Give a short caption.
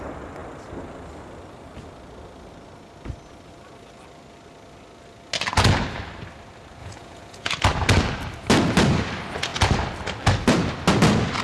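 Bruscella Fireworks aerial shells bursting in a night display. A dense crackling of falling stars fades away.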